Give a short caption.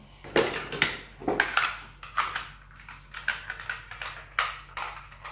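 Hard plastic toy parts clicking and clacking as armor pieces are handled and pressed onto an Armor-Up Baymax 2.0 action figure. It is a string of irregular sharp clacks, sometimes two or three close together.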